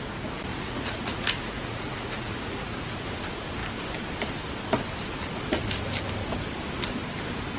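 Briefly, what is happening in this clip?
Guinea pigs biting and chewing a crisp lettuce core, sharp crunchy bites in two clusters over a steady background hiss.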